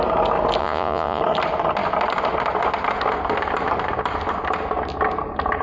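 Many glass marbles rolling down a wooden board's wavy grooves and through plastic track curves. A steady rolling rumble carries dense clicking as they knock against each other and the wood, and the clicks thin out near the end.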